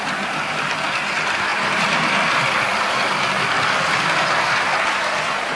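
Model railway train, a London Midland Class 350 electric unit, running along the track: a steady whirr from its small motor and wheels on the rails, a little louder from about one and a half seconds in.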